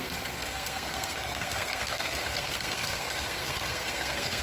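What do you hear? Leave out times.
Model trains running on a layout.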